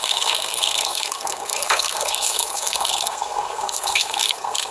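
A hand stirring a thick liquid paint mixture in a plastic bucket: wet stirring and slopping sounds with small clicks.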